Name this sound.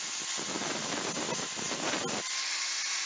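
angle grinder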